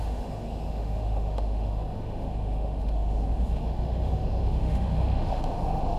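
Steady low outdoor rumble with a hiss over it, much like wind on the microphone; the tiny drone's motors are not clearly heard above it.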